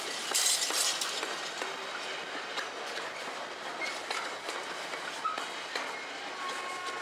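Loaded container flat wagons of a freight train rolling past close by: a continuous rumble with the clickety-clack of wheels over the rail joints. A thin, steady ringing tone comes in near the end.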